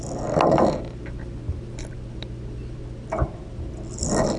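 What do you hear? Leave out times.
Fishing lure splashing and being jerked through tub water, heard through a GoPro's underwater housing.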